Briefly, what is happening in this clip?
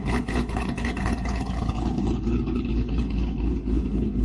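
Freshly cammed C7 Corvette Z06's supercharged 6.2-litre LT4 V8 idling with a rhythmic, lopey chop, running on the new cam without a tune.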